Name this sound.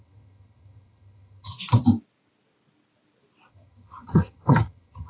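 mouse clicks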